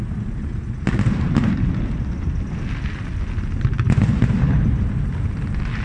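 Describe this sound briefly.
Aerial fireworks display.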